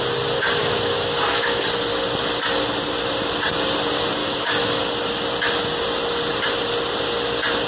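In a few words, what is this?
ticking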